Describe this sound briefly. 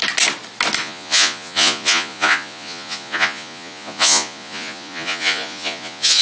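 Small 3D-printed plastic filter-holder parts clicking and clacking as they are handled and fitted together by hand.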